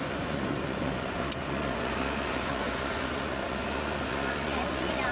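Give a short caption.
Steady in-cabin noise of a car driving slowly, its engine and tyres running evenly.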